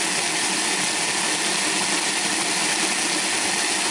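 High-speed countertop blender motor running steadily at full speed, grinding dry roasted yellow split peas into flour.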